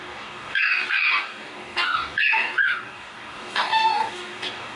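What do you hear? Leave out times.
Pomeranian puppy yapping: high-pitched barks and yips in four short bursts, with pauses between them.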